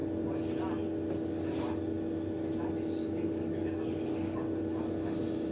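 A steady motor hum holding one constant tone, with a few faint light taps.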